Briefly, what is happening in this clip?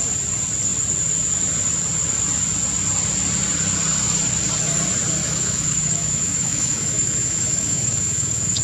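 Steady high-pitched insect drone, one unbroken tone, over a continuous low rumble, with a few faint clicks.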